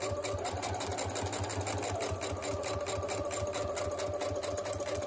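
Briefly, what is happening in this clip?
Electric sewing machine stitching a seam through a folded paper bag. It runs at a steady speed, a motor whine under a rapid, even rhythm of needle strokes.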